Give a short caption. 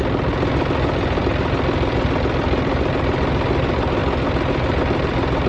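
Farm tractor diesel engine running steadily at idle, close by.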